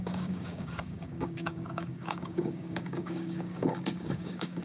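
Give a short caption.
Two-part epoxy being measured out of plastic jugs into a plastic measuring cup: quiet handling.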